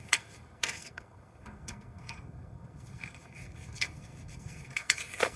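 A tape measure being handled: scattered light clicks and scrapes from its case and blade, with a quick cluster of clicks about five seconds in.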